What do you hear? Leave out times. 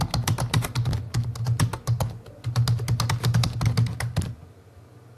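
Computer keyboard typing.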